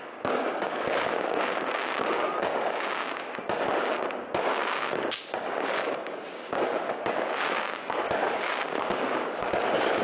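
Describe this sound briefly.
Fireworks and firecrackers going off in a dense, unbroken barrage of overlapping bangs and crackling.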